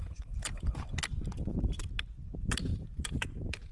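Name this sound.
hammer on shell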